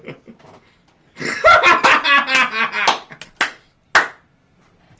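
Men laughing loudly while one claps his hands, the last few claps sharp and about half a second apart.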